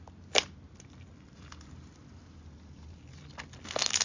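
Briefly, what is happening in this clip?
Clear-glue jelly cube slime squished and kneaded by hand.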